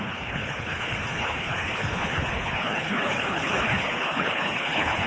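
Small waves washing on a sandy beach, heard as a steady rush, with wind buffeting the microphone.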